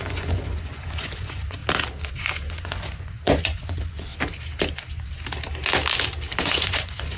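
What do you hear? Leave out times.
Dyed gym chalk being crushed and crumbled: irregular crisp crunches and crackles, a few sharp and loud, with softer crumbling between.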